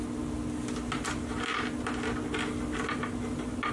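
Scattered light clicks and taps of small paracord beads and cord being handled and set down on a cutting mat, over a steady low hum.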